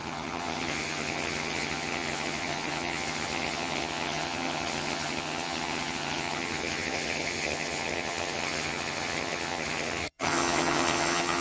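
Muddy stream water rushing out through the culvert under a small concrete footbridge, a steady rush. About nine and a half seconds in it drops out for a moment and comes back louder as the stream tumbling over rocks in small rapids.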